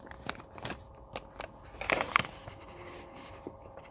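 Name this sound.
paper leaflet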